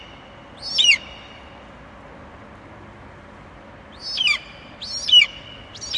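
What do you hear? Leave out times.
Juvenile raptor chick calling.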